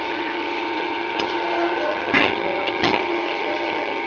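A wooden spoon stirring a thick potato-and-mutton curry in a nonstick wok as it is fried down, knocking sharply against the pan twice, about two and a half and three seconds in. A steady mechanical hum runs underneath.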